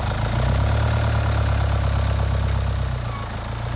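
Off-road 4x4's engine running at low revs, a steady deep drone that dips briefly a little past three seconds in.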